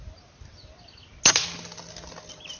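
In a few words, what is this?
rifle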